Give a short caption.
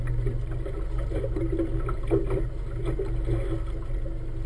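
Motorboat engine running at low speed, a steady low hum.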